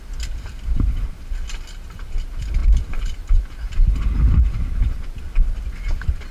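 Footsteps of several people going up wooden stairs: irregular thuds and knocks on the wooden treads.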